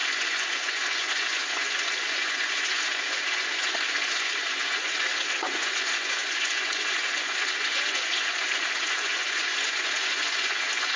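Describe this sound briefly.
Food frying in a pan over a camp stove: a steady sizzle full of fine crackles, with a couple of sharper pops.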